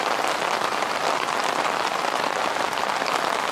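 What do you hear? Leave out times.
Steady rain falling on wet street pavement: a dense, even patter of drops.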